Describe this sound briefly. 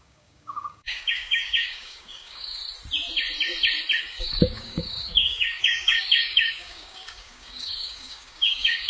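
Bird calling: a few short single whistles.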